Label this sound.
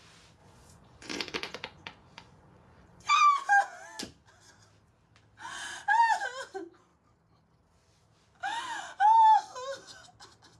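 queef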